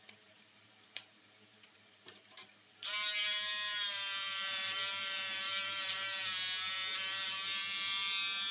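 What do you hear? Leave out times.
Electric hair clipper buzzing steadily as it trims hair at the sides and bangs.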